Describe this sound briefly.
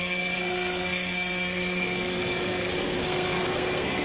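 Radio-controlled model plane's motor and propeller heard from a camera on its wing.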